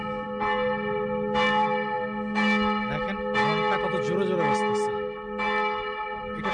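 Church bells ringing, struck about once a second, several bells' tones overlapping and ringing on between strokes.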